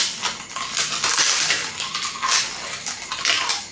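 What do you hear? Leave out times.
Thin, crisp flatbread being bitten and chewed close to the microphone.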